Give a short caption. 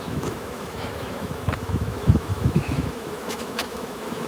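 Honeybees buzzing around the hives as a faint, steady hum.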